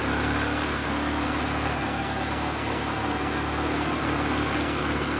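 Honda CR-V's 2.0-litre four-cylinder engine idling with a misfire, which could be the spark plugs.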